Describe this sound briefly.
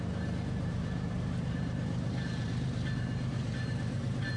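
GE ES44AC diesel-electric locomotive leading a double-stack intermodal train, approaching under power with a steady low engine drone that slowly builds.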